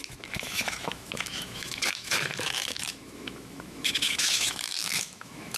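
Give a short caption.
Sealed lids being peeled off small plastic dipping-sauce cups, in bursts of crinkling and tearing with small clicks and taps as the cups are handled.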